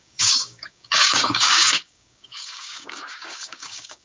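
A paper sheet rustling and crinkling under a hand: a short burst, then about a second of crackly rustling, then fainter rustles.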